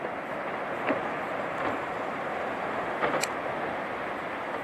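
Icebergs collapsing into the fjord: a steady rushing roar of falling ice and churning water, with a few sharp cracks about a second in and again just past three seconds.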